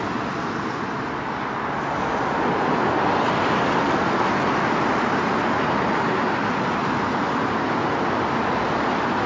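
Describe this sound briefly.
Steady road traffic noise from cars passing on a multi-lane road beside the underpass.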